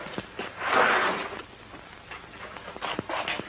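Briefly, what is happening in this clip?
Scuffling and scraping on the ground.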